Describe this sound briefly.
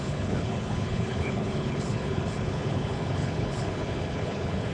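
Steady engine drone and tyre-on-road noise heard from inside a van's cabin while it cruises at motorway speed, with a few faint light ticks.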